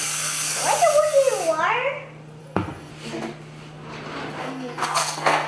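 Water pouring into a bowl of pancake mix, a steady hiss that starts suddenly and lasts about two seconds, with a child's voice over its second half. A shorter rush of the same kind comes near the end.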